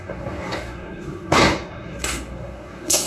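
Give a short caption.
A steel cooking pot being handled on a gas stove, clanking against the metal pan supports: several sharp knocks at uneven intervals.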